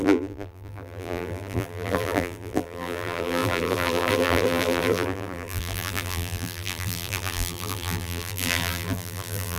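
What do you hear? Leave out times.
Tap water running and splashing into a plastic salad spinner bowl of spinach leaves in a stainless steel sink, as hands wash the leaves, over a steady low hum.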